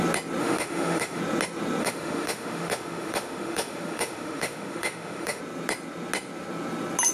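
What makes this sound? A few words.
hammer and anvil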